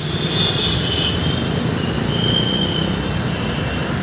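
Steady road-traffic noise of motorbikes, scooters and a lorry driving past, with engine rumble and a constant wash of tyre and engine sound.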